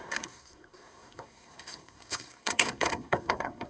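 A quick, irregular run of light clicks and knocks lasting about a second and a half, starting past the middle: hard objects being handled and knocked together.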